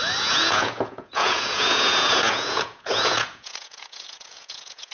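DeWalt cordless drill with a hole saw boring through the bottom of a vinyl gutter, in three bursts. Each time the motor whine rises as it spins up and the teeth grind through the plastic. Faint clicks of plastic being handled follow near the end.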